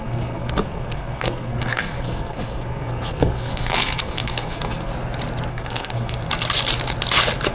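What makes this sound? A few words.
card pack wrapper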